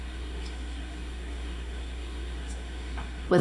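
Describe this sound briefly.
Steady electrical mains hum in the recording: a low, even buzz made of many evenly spaced steady tones.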